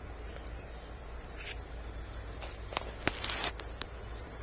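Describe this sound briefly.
Outdoor ambience with a steady high-pitched insect drone.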